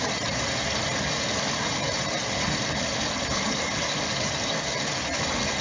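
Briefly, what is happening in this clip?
Maytag Commercial Technology front-load washer running with a load of plush toys in the drum: a steady, even machine hum with the drum turning.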